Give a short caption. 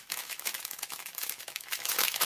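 Small plastic bags of rhinestones crinkling and rustling as they are handled.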